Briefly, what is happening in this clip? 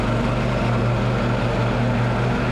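Husqvarna YTA24V48 riding lawn tractor's V-twin engine running steadily under mowing load.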